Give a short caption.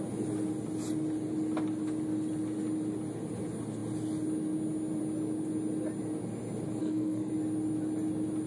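Steady cabin noise of a jet airliner taxiing, heard from inside the cabin: a low, even rumble with a constant hum.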